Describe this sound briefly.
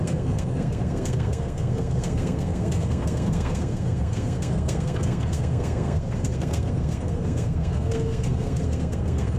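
Diesel locomotive DSA 273 running steadily, heard from inside its cab: a loud low engine rumble with frequent clicks and rattles of the wheels on the track.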